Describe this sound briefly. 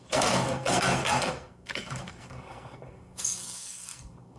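Hands handling things on a wooden table.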